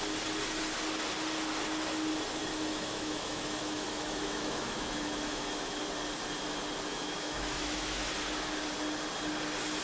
Heavy sound of the cleanning a hallway at Convento de Cristo in Tomar, also voices and resonation of the space. Recorded with a pair of Primo 172 capsules in AB stereo configuration onto a SD mixpre6.